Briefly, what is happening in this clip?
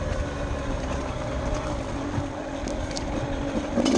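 Off-road dirt bike engine revving hard in short bursts, the throttle chopped between them as the rider works along a rocky trail.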